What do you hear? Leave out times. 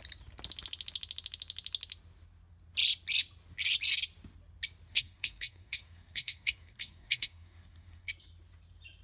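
Lovebirds calling.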